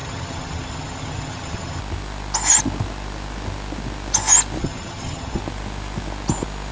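Tawny owl chicks giving short, hoarse, hissing begging calls, a few of them about two seconds apart, with faint rustling and knocking as the birds shift in the nest box.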